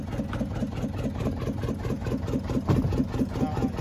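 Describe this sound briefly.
Fishing boat's engine idling with a steady, rapid chugging beat.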